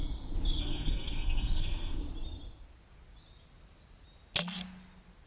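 A single sharp shot from a silenced air rifle a little past the middle, with a brief low ring after it. Before it, a loud low rumble with a higher hiss over it cuts off about two and a half seconds in.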